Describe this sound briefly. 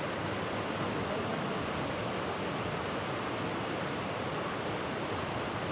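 Steady rushing noise of running water, even and unbroken.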